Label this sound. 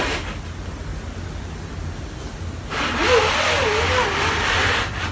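squeegee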